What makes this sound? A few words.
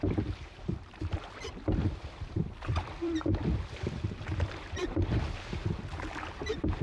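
wooden door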